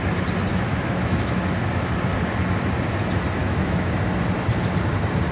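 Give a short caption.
Wind buffeting the microphone outdoors.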